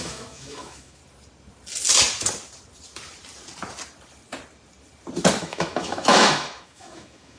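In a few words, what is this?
handling noise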